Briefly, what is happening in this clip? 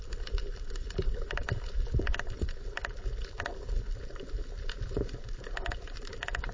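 Underwater sound through a diving camera's housing.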